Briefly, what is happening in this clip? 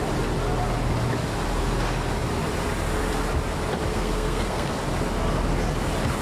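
Steady, loud rushing noise with a low hum underneath, from fire apparatus engines running at the scene of a vehicle fire, with a couple of faint clicks.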